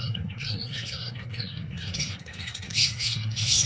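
Java sparrows chirping: short high calls scattered throughout, with two louder calls about three seconds in and just before the end, over a low steady hum.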